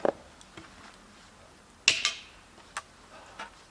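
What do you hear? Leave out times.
Hatchet struck and knocking against a log while splitting wood.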